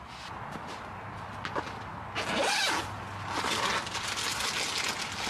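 Nylon fabric rustling and one sharp click, then a zipper on a soft carry bag pulled open and the bag's contents rustling as they are handled.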